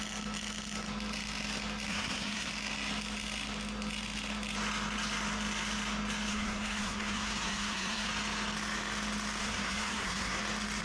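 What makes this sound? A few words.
welder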